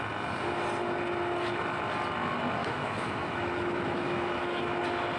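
Steady open-air background noise with a faint humming tone that comes and goes, and a small knock at the very end.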